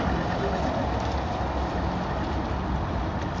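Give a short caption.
A convertible car's engine running as the car moves off slowly: a steady low hum under an even hiss.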